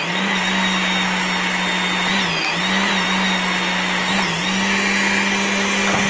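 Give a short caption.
Hydraulic torque pump starting up and running with a steady hum, driving a hydraulic torque wrench that is tightening a nut on a BOP spool flange.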